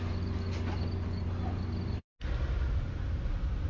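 Steady low hum of a Metra commuter train standing at the platform. After a momentary dropout about halfway through, the rougher rumble of the train running, heard from inside the passenger car.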